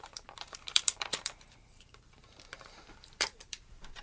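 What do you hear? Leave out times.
Small toy's packaging being handled and unwrapped.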